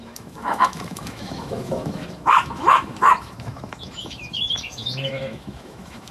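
A dog barking three quick times, with birds chirping and a sheep bleating near the end, among ewes and lambs at a feeding trough.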